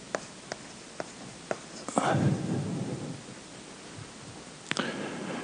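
Chalk writing on a blackboard, heard faintly: a series of short taps about every half second, another tap near the end, and a soft murmured word about halfway through.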